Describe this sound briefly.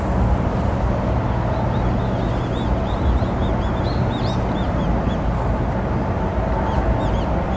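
Steady low drone of a passing cargo ship's diesel engine, swelling a little as the superstructure and funnel come by. Many birds chirp over it throughout.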